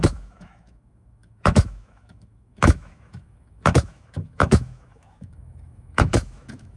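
Pneumatic nail gun firing nails through fiber cement frieze board: about ten sharp shots at an uneven pace, some in quick pairs.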